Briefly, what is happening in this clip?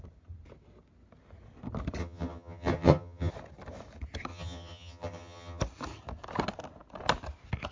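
Fingers handling a cardboard Funko Pop box, picking at and scraping its top flap and taped edge.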